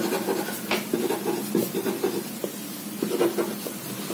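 Felt-tip marker writing on paper: a quick run of short scratchy strokes and taps as letters are written one after another, with one sharper tap about half a second in.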